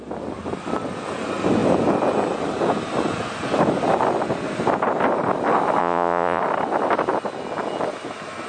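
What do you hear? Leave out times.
Yale Veracitor 60VX propane forklift engine running and repeatedly revving in swells while the hydraulic mast is raised to full height, settling to a steadier hum between revs.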